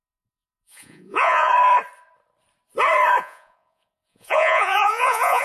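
Dog barking: a bark about a second in, a shorter one about two and a half seconds in, and a longer bark with a wavering pitch from about four seconds in.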